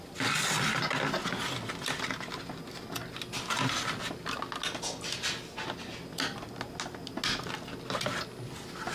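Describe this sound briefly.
Irregular sharp clicks, taps and a few short scrapes as a hard plastic RC car body is handled and pried at on a wooden tabletop.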